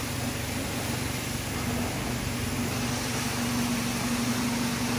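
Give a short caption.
Pressure washer running with a steady hum while its water jet sprays against the scooter's wheel and bodywork, giving a constant hiss.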